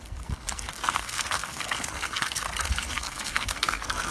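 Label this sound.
water splashing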